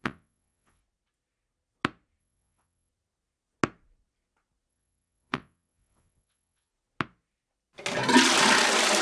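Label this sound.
toilet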